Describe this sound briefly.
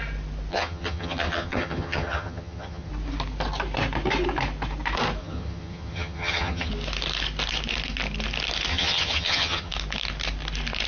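Clear plastic parts bags crinkling and crackling as they are handled in the hands.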